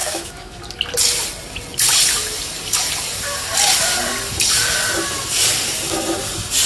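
Water splashing and sloshing in a stone trough as a hand scoops it over a steel knife blade and rubs the blade, in repeated swishes about once a second.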